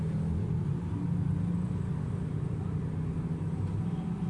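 Steady low drone of a motor vehicle engine running, without a break.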